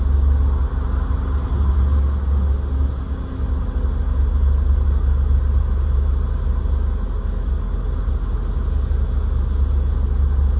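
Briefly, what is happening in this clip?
Steady low rumble of a moving car heard from inside the cabin, the road and driving noise of the car ride.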